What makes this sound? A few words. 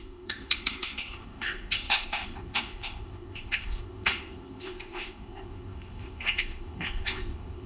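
budgerigar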